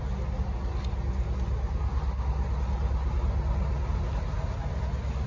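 Steady low machinery drone with an even hum through it, like a running engine, holding level throughout.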